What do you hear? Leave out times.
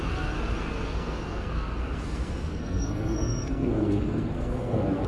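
Road traffic with bus diesel engines running, a steady low hum throughout.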